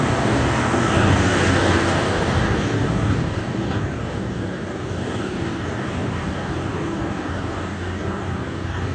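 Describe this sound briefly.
KiHa 183 series diesel multiple unit pulling out of the station.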